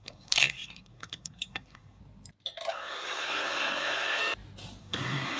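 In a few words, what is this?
hand mixer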